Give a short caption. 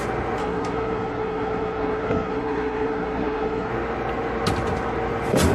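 Steady hum of food cooking on the stove.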